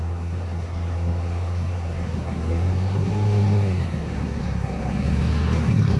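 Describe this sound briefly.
A motor vehicle's engine running while it drives through water on a flooded road.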